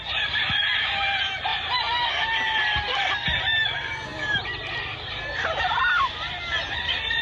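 Several roosters crowing over one another, mixed with clucking. The loudest call rises in pitch about five and a half seconds in.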